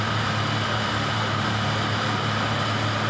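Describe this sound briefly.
A steady engine running at constant speed, giving an unchanging hum over a wash of noise.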